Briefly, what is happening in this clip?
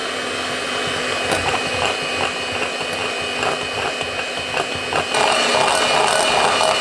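Electric hand mixer running, its wire beaters whipping egg whites into meringue in a glass bowl: a steady motor whine with light clicks.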